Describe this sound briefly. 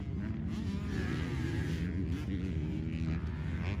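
Several dirt bike engines revving up and down at once, their pitches rising and falling and overlapping as the bikes ride a motocross track.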